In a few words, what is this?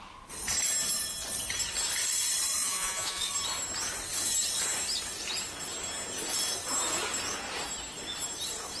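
metal chopsticks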